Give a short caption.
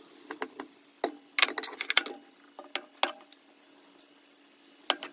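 Metal forks clinking and scraping against a ceramic plate and a glass food container as pasta is portioned out.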